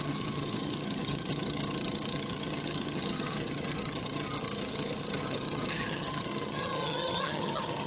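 Small stock garden pulling tractor's engine idling steadily while hooked to the pulling sled, ready to pull. A voice comes in over it in the last few seconds.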